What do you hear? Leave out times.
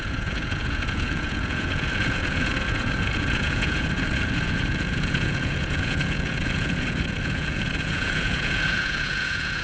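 Bass boat's outboard motor throttling up.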